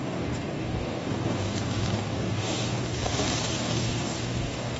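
Salmon fillets sizzling faintly on a charcoal grill grate over hot coals, the hiss swelling a little in the middle.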